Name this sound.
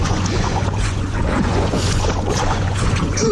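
kayak paddle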